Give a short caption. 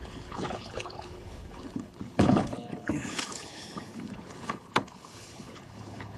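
Knocks and clicks of gear being handled on a plastic fishing kayak.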